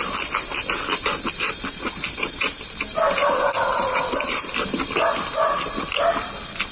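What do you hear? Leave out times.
Insects chirring steadily on one high pitch, with close-up mouth sounds of eating by hand: soft chewing and lip-smacking clicks.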